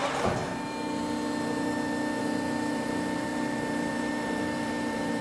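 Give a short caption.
Hydraulic power unit of a 175-ton Accurpress CNC press brake, its 20 hp motor and pump running with a steady hum of several held tones.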